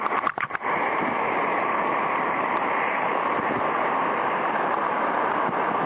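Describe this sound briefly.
Water rushing over a river dam, a loud steady roar of falling and churning water, with a few splashes or knocks.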